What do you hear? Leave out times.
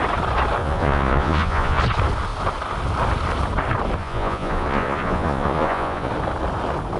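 Skis scraping and carving over packed snow on a piste, with wind rushing over the microphone.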